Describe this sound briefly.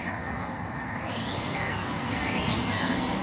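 Many birds chirping at once: a dense run of short, high, downward-sliding chirps. Underneath is a steady background rumble of city noise that swells and fades.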